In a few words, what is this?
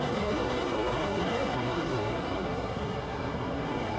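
noise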